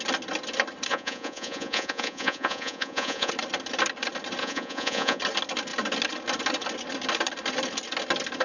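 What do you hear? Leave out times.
Hail and heavy rain hitting a car's roof and windshield, heard from inside the car: a dense, rapid, steady clatter of small impacts.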